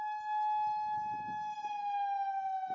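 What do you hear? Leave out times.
Federal Signal Modulator 4016B tornado siren sounding its steady Alert tone, a loud unwavering pitch.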